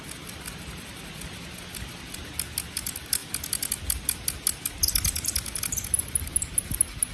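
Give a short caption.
Yucca hand drill spun between the palms in a cedar hearth board.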